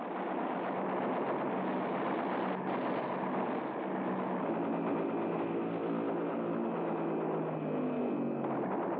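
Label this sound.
aircraft engine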